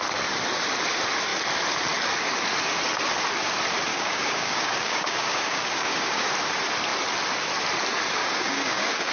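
Small creek flowing: a faint, steady rush of water. Two short, sharp ticks, about two seconds apart, stand out near the middle.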